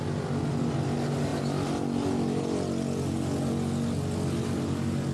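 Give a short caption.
A motor vehicle engine running steadily.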